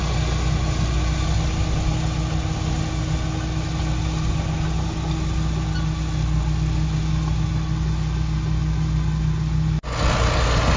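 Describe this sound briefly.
Caterpillar D4H crawler bulldozer's diesel engine running steadily with a low hum.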